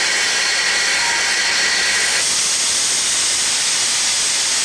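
Steam hissing steadily from an LB&SCR A1X 'Terrier' 0-6-0 tank locomotive, escaping low at the front by the cylinders. The hiss changes abruptly about two and a half seconds in.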